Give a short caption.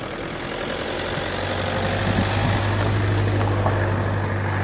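An engine running with a steady low hum.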